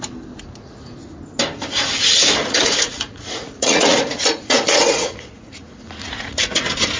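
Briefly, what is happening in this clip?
Irregular metallic clanks and rattles of aluminium gutter stock and hand tools being handled.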